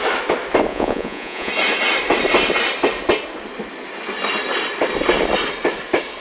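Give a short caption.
NS VIRM double-deck electric train running past close by, its wheels clattering over the rail joints car after car.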